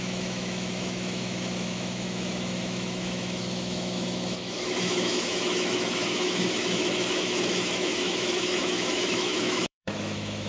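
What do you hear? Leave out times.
Light aircraft's piston engine and two-blade propeller heard from inside the cockpit, running steadily on the approach to a water landing.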